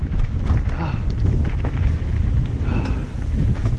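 Steady low wind rumble on a camera moving fast along a dirt trail, with frequent small rattles and knocks from the rough ground.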